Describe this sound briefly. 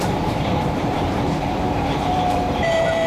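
Interior of a Singapore MRT train running on elevated track: a steady rumble of wheels on rails.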